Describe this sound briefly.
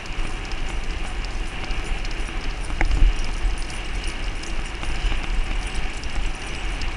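Two Siberian huskies running in harness on asphalt, their paws and claws clicking quickly on the pavement, over a steady low rumble of wind and the wheels of the rig they pull.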